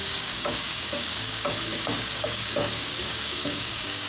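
Cauliflower, carrots and beans sizzling in ghee and oil in a stainless steel frying pan, stirred with a wooden spoon. Over the steady sizzle come irregular scrapes and knocks of the spoon against the pan.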